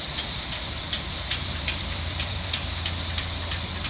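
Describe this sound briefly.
BRB Alstom Coradia LINT diesel multiple unit standing at the platform, its engine giving a steady low idling hum.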